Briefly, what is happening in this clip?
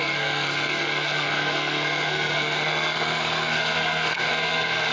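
ATV engine running steadily at trail speed, a constant drone with a whine above it.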